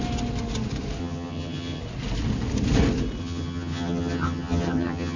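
Steady low rumble of an open-sided rickshaw in motion, swelling louder about halfway through.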